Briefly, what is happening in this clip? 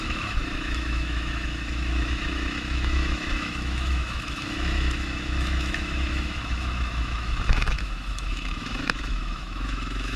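2020 KTM 500 enduro bike's single-cylinder four-stroke engine running under load, its revs rising and falling with the throttle. Knocks and rattles come from the bike over rough ground.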